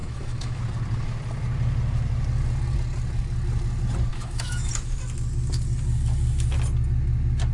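An engine running steadily at a constant speed, with a handful of sharp clicks and knocks as the fuel hose and nozzle are handled.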